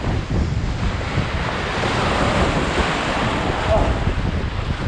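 Ocean surf washing and foaming in the shallows right at a water-level microphone, with wind buffeting the mic. The foaming wash grows louder about two seconds in, then eases.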